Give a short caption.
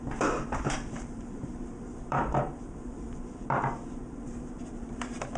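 Irregular clinks and knocks as coffee gear is handled, about a dozen spread through, over a steady low hum.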